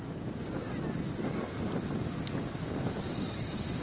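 Steady wind rumbling on the microphone, a low, even noise with no clear sound event in it.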